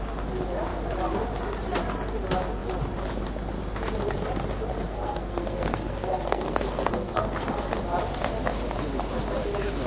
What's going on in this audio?
Suitcases are moving (rolling) down the platform
People talking
Voronezh main rail-way terminal